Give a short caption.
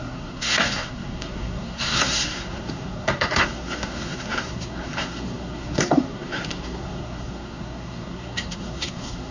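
A chef's knife slicing apple quarters on a plastic cutting board.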